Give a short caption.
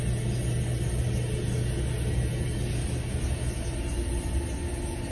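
Steady low hum with a faint rush of air from a fan running in the room's air system.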